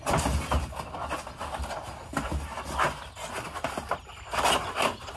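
Cardboard box and packing being handled, with irregular scraping, rustling and light knocks as a plastic roof-vent fan shroud is lifted out of its box.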